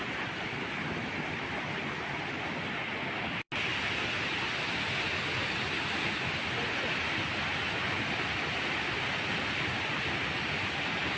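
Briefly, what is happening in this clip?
Heavy floodwater rushing and cascading over walls and steps.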